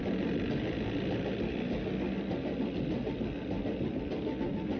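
Outboard motor of a small inflatable boat running steadily at speed.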